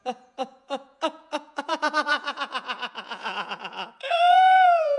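A man laughing hard: short, evenly repeated bursts of laughter that come faster and faster, ending about four seconds in with one long, high cry that slowly falls in pitch and is the loudest part.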